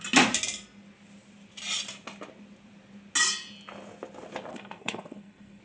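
Metal kitchen utensils clinking and knocking against cookware, a handful of separate strikes, the loudest a little before the middle with a brief metallic ring, over a faint steady hum.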